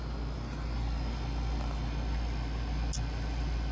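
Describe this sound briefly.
Steady low hum, even and unchanging.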